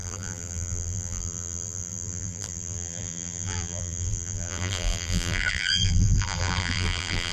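Steady high-pitched insect chirring throughout. About five and a half seconds in, a sudden loud burst of rustling and splashing, then low handling noise, as a small bass is hauled out of the lily pads onto the bank.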